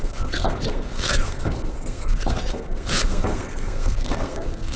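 Clothing rustling and swishing in a slow rhythm as arms swing up and down in jumping jacks, the strongest swish roughly every two seconds.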